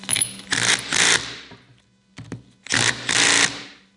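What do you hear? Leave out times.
Steel parts of a three-jaw lathe chuck clinking and clicking against each other as it is put back together. A quick run of small metallic clicks comes first.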